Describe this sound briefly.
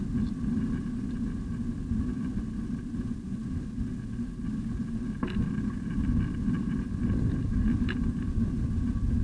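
Steady low rumble of a bicycle rolling over a paved path, heard through a bike-mounted camera, with a few short sharp clicks.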